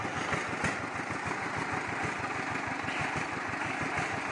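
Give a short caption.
Single-cylinder horizontal diesel engine of a công nông farm vehicle running with a rapid, even firing beat as the vehicle drives slowly, with a few sharper clicks and rattles over it.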